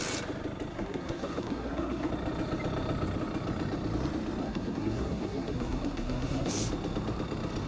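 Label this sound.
moped engine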